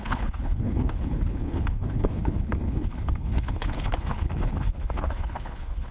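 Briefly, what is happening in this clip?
Mountain bike riding over a rough dirt trail, heard from a helmet-mounted camera: a steady low rumble of wind and tyre noise, with frequent rattles and knocks as the bike jolts over bumps.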